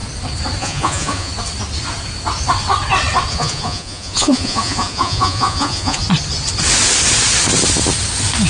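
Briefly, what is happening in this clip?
Domestic chickens clucking in short runs.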